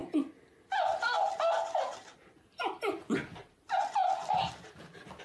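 A dog gives short yips and woofs at a plush talking-hamster toy, and the toy plays each lot back as a longer, squeaky, higher-pitched repeat. It happens twice: dog, then toy, then dog, then toy.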